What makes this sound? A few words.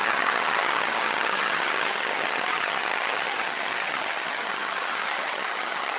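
wind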